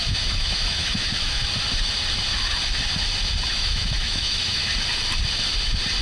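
Wind buffeting an outdoor microphone: an irregular low rumble with small bumps over a steady high hiss.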